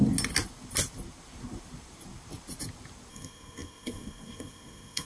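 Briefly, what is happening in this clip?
Irregular clicks and light taps of a part being pressed and worked back onto the metal base of a Brother KH840 knitting machine carriage, its hooks catching as it is fitted. The fit is stiff.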